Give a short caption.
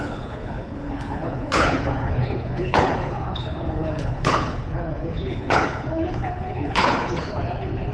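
Pickleball rally.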